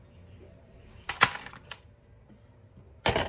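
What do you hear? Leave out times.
Clattering and clinking of small hard objects being handled.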